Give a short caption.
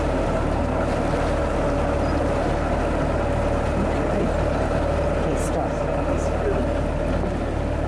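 Water rushing steadily through the open sluices of a canal lock's upstream gates as the lock fills, with the boat's engine running underneath.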